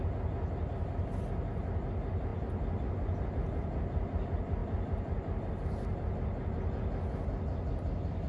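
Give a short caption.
Diesel freight locomotive running close by, a steady engine rumble with train noise.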